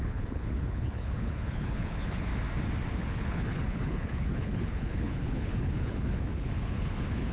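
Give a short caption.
Car driving through city streets.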